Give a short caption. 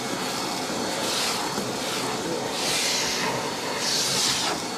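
JPT KVC60 twin-motor industrial wet-and-dry vacuum cleaner running on one of its two motors, a steady rush of suction as its round brush nozzle is scrubbed over car floor carpet, picking up dirt and grit. Brief louder hissing swells come several times.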